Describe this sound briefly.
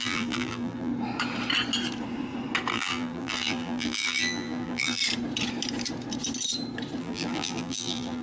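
1960s Ohio Art tin toy tea set pieces (plates, saucers and cups) being picked up and set down by hand, making a string of light metallic clinks and clatters, some ringing briefly.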